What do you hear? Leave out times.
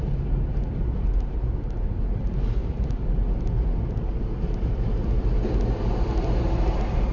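Steady low rumble of a car driving on a highway, heard from inside the cabin.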